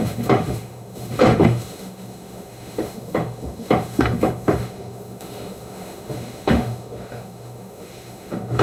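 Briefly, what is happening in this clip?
Wooden spoon stirring and turning stiff cornmeal in a pot, knocking and scraping irregularly against the pot.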